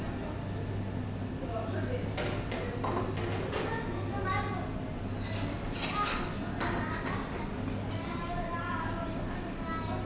essen, porscheplatz, cafe
Inside a cafe, bakery. The sound of the coffee machine, dishes and people - recorded in the late afternoon.
Projekt - Stadtklang//: Hörorte - topographic field recordings and social ambiences